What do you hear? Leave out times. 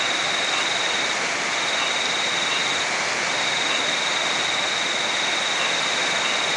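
Heavy rain and a rushing river: a steady, even rushing noise with no breaks.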